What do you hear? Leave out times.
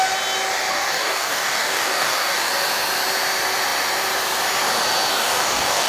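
Festool plunge router with its dust extraction running steadily while drilling a row of 5 mm holes through an LR32 guide rail.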